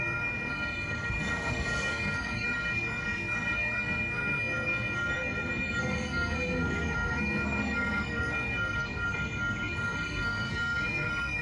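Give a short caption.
Railroad crossing warning bell ringing rapidly and steadily while the signals are activated for a test with no train present, over a steady hum of traffic.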